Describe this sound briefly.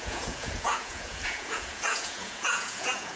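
Macaques moving about a metal wire cage with a water tub: scattered short knocks, rattles and splashes, with short animal calls in between.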